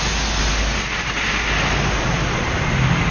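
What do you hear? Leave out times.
Nitrogen tyre inflation machine hissing steadily as it fills a car tyre through the valve toward 33 PSI, over a low machine hum.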